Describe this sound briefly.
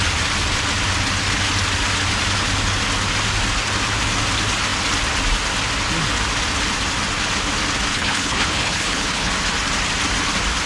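Steady rushing noise of flowing canal water.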